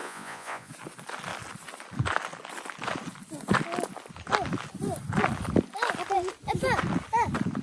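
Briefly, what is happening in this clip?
Indistinct high-pitched voices calling and talking, with footsteps crunching on a dirt trail.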